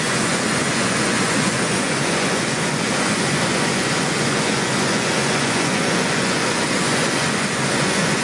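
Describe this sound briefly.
Helicopter engine and rotor noise heard inside the cabin: a loud, steady rush.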